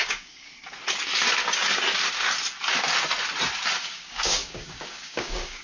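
Irregular crinkling and rustling from handling a freshly smoked pork butt.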